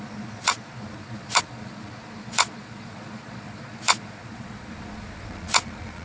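Five sharp computer mouse clicks, unevenly spaced, over faint room hiss.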